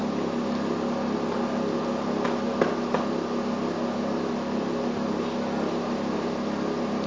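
EN57 electric multiple unit standing with its equipment running, giving a steady mechanical hum, with a few sharp clicks about two and a half seconds in.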